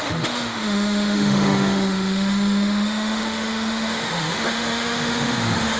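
Off-road SUV's six-cylinder engine held at high revs under load as it climbs a muddy trail, its pitch steady with a brief dip about five and a half seconds in.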